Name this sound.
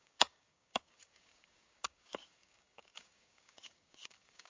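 axe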